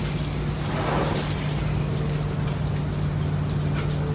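Garden hose spray nozzle rinsing soap off a car windscreen: a steady hiss of water spattering on the glass, with a steady low hum underneath.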